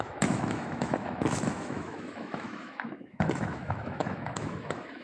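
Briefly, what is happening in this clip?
Many fireworks going off at once: a dense, continuous run of overlapping bangs, pops and crackle.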